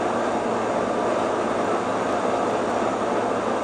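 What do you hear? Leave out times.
Electric grain mill running steadily in the background, grinding wheat into flour: an even, loud mechanical hum and grinding noise with no change.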